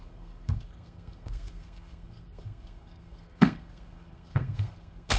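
Trading cards being handled by hand: a few scattered taps and clicks, the loudest about three and a half seconds in, then a loud papery rustle lasting about half a second near the end.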